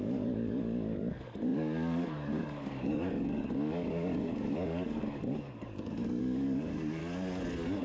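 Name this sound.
dirt bike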